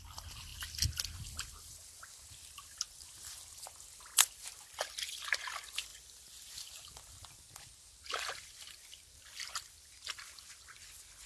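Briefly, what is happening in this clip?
Hands groping through shallow muddy water.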